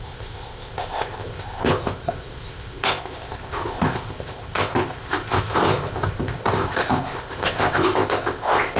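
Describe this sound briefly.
A sealed delivery box being opened by hand: irregular scrapes, tearing and rustles of the packaging with a few sharper knocks.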